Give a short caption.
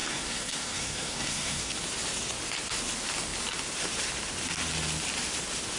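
Disposable diapers rustling and crinkling in short scattered bursts as hands press and shift them into a rolled ring.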